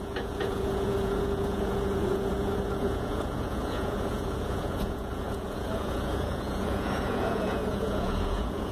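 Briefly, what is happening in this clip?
Heavy diesel engine of construction machinery idling steadily.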